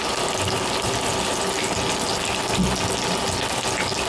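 Salmon fillets sizzling and crackling in hot olive oil in a frying pan, with one dull low thump a little after the middle.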